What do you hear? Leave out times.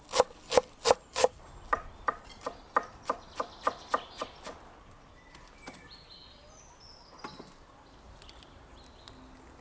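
Knife chopping on a wooden cutting board.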